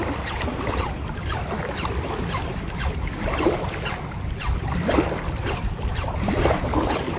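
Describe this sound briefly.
Small waves lapping and splashing irregularly against a concrete boat ramp, with a low wind rumble on the microphone.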